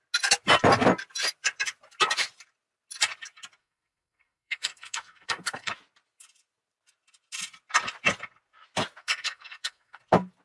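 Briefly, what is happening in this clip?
Steel parts being handled and fitted together on a workbench: irregular clinks, knocks and rattles as a gas ring burner is set into a black steel stand and fixed in place.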